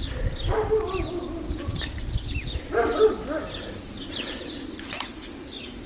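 Small birds chirping throughout, with two lower, longer calls about a half and two and a half seconds in. About four and a half seconds in come two sharp clicks close together, hand pruning shears snipping lavender stems.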